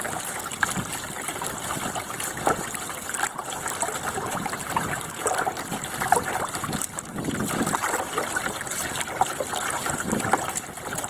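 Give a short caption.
Water gurgling and splashing along the hull of a 1988 Bauer 10 sailboat under way.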